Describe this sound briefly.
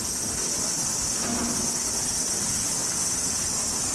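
Chorus of summer cicadas, a steady high-pitched drone.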